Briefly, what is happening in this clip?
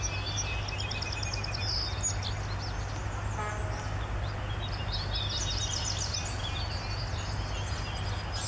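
Honeybees flying in and out at a beehive entrance, over a steady low hum, while songbirds sing repeated trilling phrases throughout.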